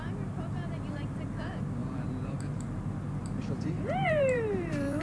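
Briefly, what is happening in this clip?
Soundtrack of a video ad playing on a computer: faint voices.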